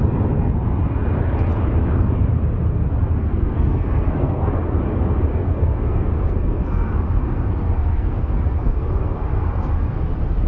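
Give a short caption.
Airbus A320-214 jet engines at high power on the takeoff roll.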